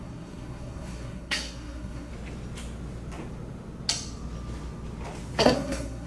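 A rolling pin being handled on a wooden worktable: three short knocks and clinks as it is picked up and set down, the loudest and longest near the end, over a steady low room hum.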